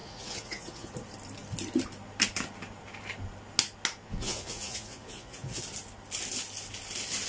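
Plastic bottle and plastic packaging being handled by hand: scattered sharp clicks and crackles, with a longer stretch of rustling near the end.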